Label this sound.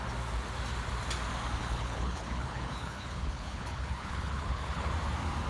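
road traffic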